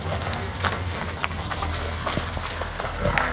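An SUV rolling slowly over a gravel driveway: tyres crunching and popping on the stones over a low, steady engine hum.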